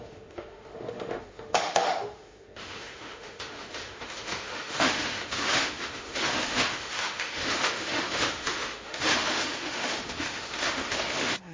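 Clear plastic storage containers clicking and knocking as they are handled. Then, from about two and a half seconds in, a plastic carrier bag crinkles and rustles steadily as things are taken out of it, stopping just before the end.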